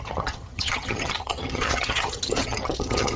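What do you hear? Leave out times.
A person chewing a mouthful of sauced chicken and rice close to the microphones, with many irregular, crisp crunches and wet mouth sounds.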